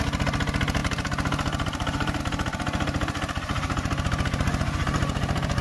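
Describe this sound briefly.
Two-wheel walking tractor's single-cylinder diesel engine running steadily with a fast, even chugging beat as it ploughs through paddy mud.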